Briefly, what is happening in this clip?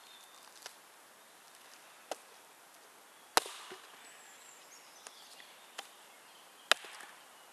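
Forged-iron Megaton axe chopping wood.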